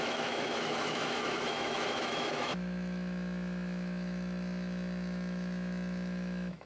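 Jura E8 super-automatic espresso machine making two coffees: its grinder runs for about three seconds, then it switches abruptly to the brewing pump's steady hum, which cuts off shortly before the end.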